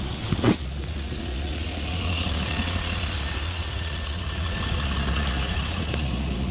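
Bus engine running steadily close by, a deep low rumble with street-traffic noise, and one short sharp sound about half a second in. The sound drops out completely for a moment near the end.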